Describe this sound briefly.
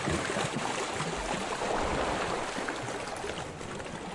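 Calm sea waves washing in.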